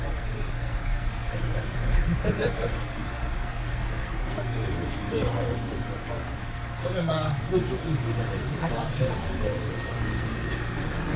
in convenience store, traffic sound, heavy motorcycle enthusiasts gather here to chat and take a break, Insect beeps, Binaural recordings, Sony PCM D100+ Soundman OKM II
Nanzhuang Township, Miaoli County, Taiwan, 1 November 2017, 22:00